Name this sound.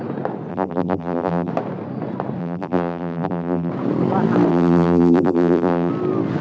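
fireworks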